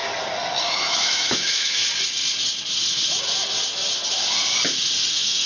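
Compressed air hissing steadily out of a pneumatic Halloween prop's nozzle, starting about half a second in, with a couple of sharp clicks along the way.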